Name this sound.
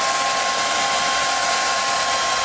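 hair dryer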